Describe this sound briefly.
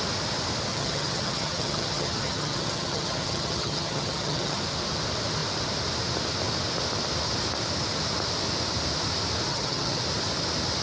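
Bogatha waterfall in flood: a steady, heavy rush of water falling and floodwater pouring across the pool below.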